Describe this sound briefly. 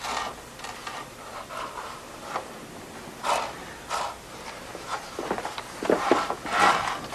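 Dried beans being slid and swept by hand across a wooden tabletop during sorting.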